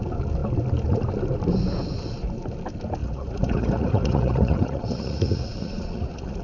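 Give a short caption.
Underwater ambience on a coral reef.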